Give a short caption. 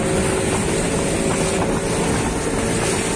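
Small motorboat's engine droning steadily under way, with wind buffeting the microphone and water rushing past the hull.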